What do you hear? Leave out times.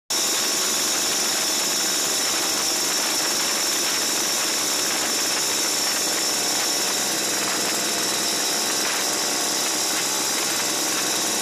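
Trojan Major 75cc single-cylinder two-stroke engine running loud and steady on its first run after a full rebuild.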